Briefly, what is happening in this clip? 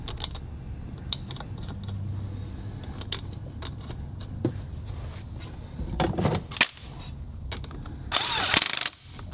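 Cordless power tool running in three short bursts, driving down the carrier bearing cap bolts on a differential housing. Before that, light metallic clicks and clinks as the bolts are started by hand.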